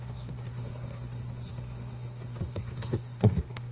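Computer keyboard keys tapped in scattered single strokes, with a short run of louder strokes about two and a half to three and a half seconds in, over a steady low hum.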